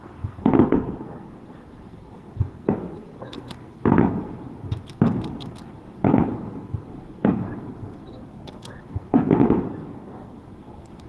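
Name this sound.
fireworks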